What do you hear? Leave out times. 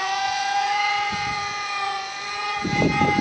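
Ultra-micro RC jet's small electric motor and propeller whining in flight, the pitch sliding up and down with throttle as it manoeuvres. Wind buffets the microphone in a few short low gusts.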